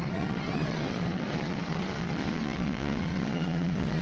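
Propeller aircraft engine droning steadily in flight.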